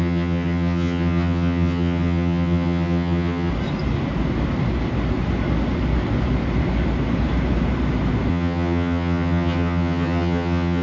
Arlanda Airport Runway - Norwegian Airlines arrival to Arlanda
A Norwegian Airlines arriving to Arlanda airport and getting towards it's gate.
Stockholms län, Sverige, 26 March